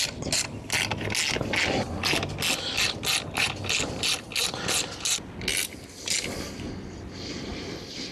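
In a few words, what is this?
ratchet wrench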